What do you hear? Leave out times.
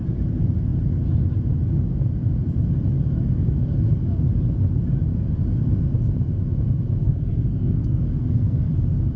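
Steady low cabin rumble of a Boeing 737-700 with its CFM56-7B engines at low thrust, heard from a seat over the wing while the jet taxis, with a faint steady whine above it.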